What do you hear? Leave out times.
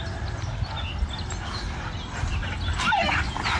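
Dogs whining eagerly in short, rising cries, several times.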